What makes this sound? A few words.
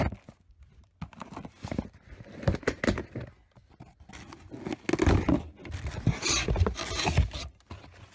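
packaging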